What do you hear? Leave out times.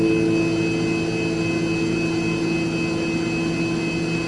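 A final chord on a nylon-string classical guitar ringing out and slowly dying away.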